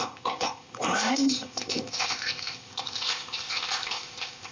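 Measuring spoon scooping and scraping granulated sugar: a run of small, crisp clicks and crackles, with a short vocal sound about a second in.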